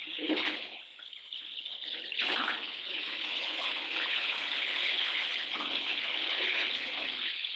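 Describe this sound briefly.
Tap water running into a kitchen sink while fruit is rinsed under it, with scattered knocks and clatters of handling.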